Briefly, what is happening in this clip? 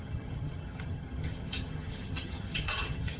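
Metal spoon and chopsticks clinking and tapping against ceramic bowls while eating: a few short sharp clicks.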